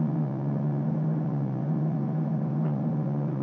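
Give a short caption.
Steady low hum made of a strong low tone and several fainter steady tones above it, unchanging throughout.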